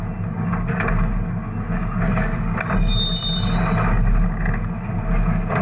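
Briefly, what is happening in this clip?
Victorian electric tramcar moving slowly along the rails: a steady low hum and rumble with scattered knocks.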